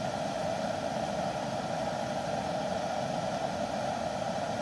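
Steady rushing noise of a camp stove's blue flame burning under an aluminium foil tray of nabeyaki udon as the broth heats.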